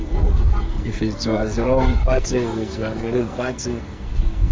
Albert Park, Durban, South Africa - I was a journalist in my country...
A gathering of makeshift shelters in a public park in the city of Durban, South Africa. A group of Congolese have been living here under plastic cover since June. Pots over open wood fires, washing on lines between the trees, many children are running around the huts. What happened? What made the group settle here under precarious conditions? What happens to the children when it's raining…? Gideon, a local passer-bye talks to Delphine, one of the group who is now living at Albert Park. Delphine responds with questions and songs and tells their story....
12 October 2008, 14:16